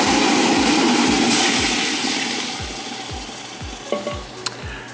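Chicken broth pouring from a pitcher into a stockpot of hot browned roux, a rush of liquid hitting the pot that fades out over about three seconds as the pitcher empties. A few light clicks follow near the end.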